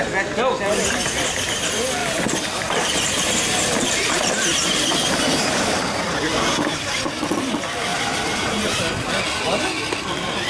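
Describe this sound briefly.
Two radio-controlled monster trucks launched side by side on a dirt straight. Their motors and gearboxes give a steady high whine over the hiss of tyres on dirt as they run down the track.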